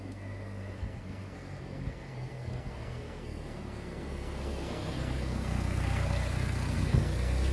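A car or other motor vehicle approaching, its low rumble and tyre noise growing steadily louder.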